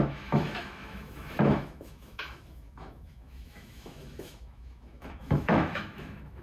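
A few sharp clunks and knocks of things being handled in a kitchen: two near the start, a louder one a little later, and a quick double knock near the end.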